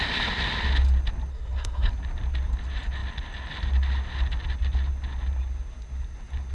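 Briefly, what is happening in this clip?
Wind rumbling on a roof-mounted helmet camera's microphone as a Humvee drives along, over the vehicle's running and road noise with a few short rattles.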